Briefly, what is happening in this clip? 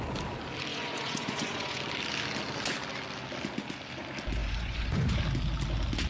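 Re-enacted battle sounds.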